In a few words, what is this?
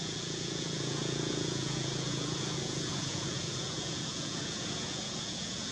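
vehicle engine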